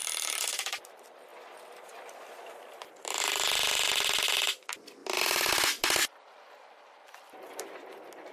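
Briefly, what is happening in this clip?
Hammering on hardwood in five bursts of very rapid knocks.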